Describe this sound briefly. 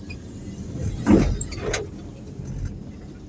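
Road noise from inside a car driving slowly through town traffic: a steady low rumble that swells in several louder stretches, with light rattling and clicking in the cabin.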